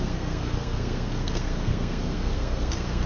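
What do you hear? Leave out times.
Light clicks and taps of small metal parts as a curved bracket is fitted by hand to a Tecumseh small-engine carburetor.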